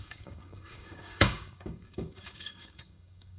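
Steel picks clinking and scraping inside an aluminium intake port of an LS7 cylinder head while fishing for a broken piston ring piece wedged at the valve. Scattered light taps and clicks, the sharpest about a second in.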